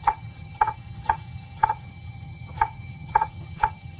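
Fujitsu MHK2048AT 2.5-inch IDE laptop hard drive clicking at about two clicks a second, with one click skipped partway through, over a steady faint whine.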